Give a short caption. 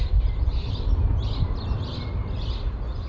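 Songbirds singing: many short, high chirps and trills following one another over a steady rushing background noise.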